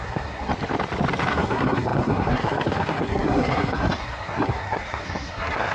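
Small waves lapping and washing onto a sandy seashore, with strong wind buffeting the microphone.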